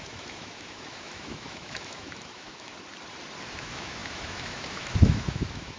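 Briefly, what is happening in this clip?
Steady hiss of rain and slushy hail falling in a storm, with a few sharp ticks.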